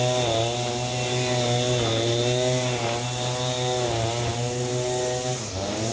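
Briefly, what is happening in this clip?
Two-stroke string trimmer running at high revs while cutting grass, its engine pitch dipping and picking up again several times as the line bites into the turf.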